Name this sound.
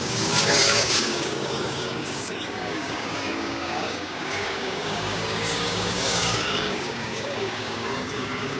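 race car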